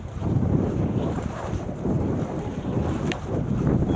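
Wind buffeting a 360 camera's microphone as a skier starts moving, a low noise that swells about half a second in. A brief click comes about three seconds in.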